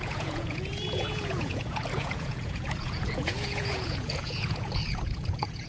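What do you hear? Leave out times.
Water splashing and trickling as a wooden pole pushes a small boat through the water.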